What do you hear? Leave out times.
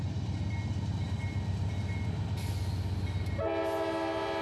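Norfolk Southern freight train's GE diesel locomotives approaching, engines rumbling.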